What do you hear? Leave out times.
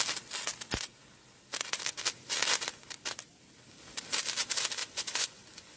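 15 cm colour sparkler burning, a dense irregular crackle of tiny pops and fizzing sparks, with a couple of brief lulls.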